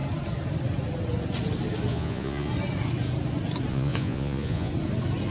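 Outdoor background noise: a steady low rumble like distant road traffic, with faint indistinct voices and a few light clicks.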